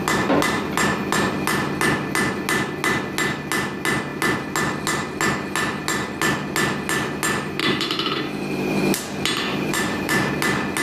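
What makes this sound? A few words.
hammer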